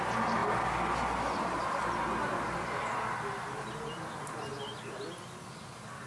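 Outdoor garden ambience: a broad rushing noise with a low rumble swells about half a second in and fades away over the next few seconds, while birds call faintly in the background.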